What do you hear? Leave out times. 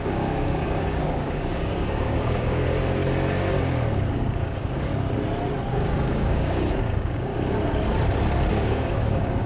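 Motorcycle engine running while being ridden at low speed, its pitch rising and falling with the throttle over a steady low rumble.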